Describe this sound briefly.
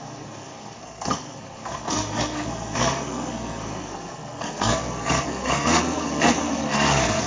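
Toyota Dyna 115 PS truck's diesel engine revving in repeated surges under load as the fully loaded truck tries to drive out of deep sand. Its rear wheels spin, and scattered knocks sound throughout.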